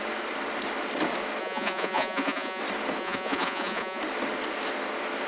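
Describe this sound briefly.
Computer keyboard being typed on in scattered, irregular key clicks over a steady hiss.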